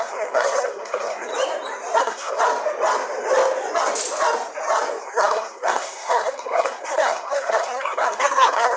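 Several dogs barking and yipping at once, their calls overlapping without a break.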